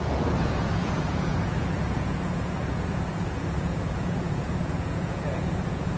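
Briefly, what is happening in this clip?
Steady low machinery hum in a metal shop, with an even rushing noise over it.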